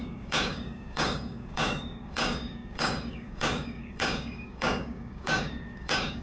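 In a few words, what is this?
hammer on anvil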